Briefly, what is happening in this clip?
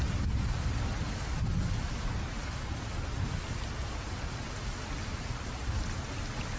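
Steady rain falling on water, a constant hiss.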